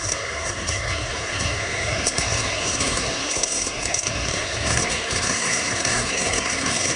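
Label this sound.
hand mixer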